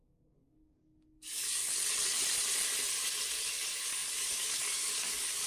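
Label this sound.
frying meat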